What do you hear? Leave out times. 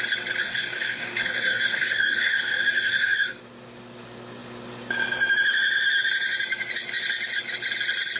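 Stone wheel on a glass-engraving lathe grinding a cut into a glass vessel sink, giving a steady high-pitched whine while the glass is pressed to the wheel.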